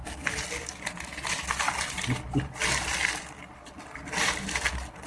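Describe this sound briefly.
Clear plastic wrapping crinkling in irregular bursts as it is pulled off a spiral-bound notebook by hand.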